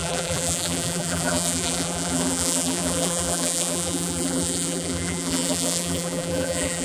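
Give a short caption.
Double-stack intermodal freight train passing close by at about 60 mph: steady, loud rolling noise of steel wheels on rail from the container-laden well cars.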